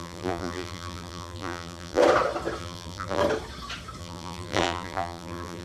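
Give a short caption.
Water running and trickling out of a water heater tank, with a few sharp knocks and clicks from tool work.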